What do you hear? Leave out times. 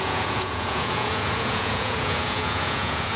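Twin-turbocharged, alcohol-injected Pro Mod V8 idling steadily during its warm-up.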